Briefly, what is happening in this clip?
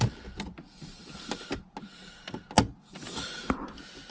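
Plastic center-console trim being pushed and worked into place: short scraping rubs of plastic on plastic alternate with about half a dozen sharp clicks.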